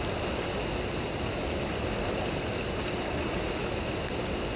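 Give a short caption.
Steady rushing of turbulent tailwater below a hydroelectric dam, an even, unbroken noise with a few faint ticks.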